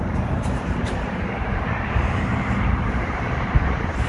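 The Nissan D21's 2.0-litre four-cylinder engine idling with a steady low rumble, with a few faint light clicks in the first second.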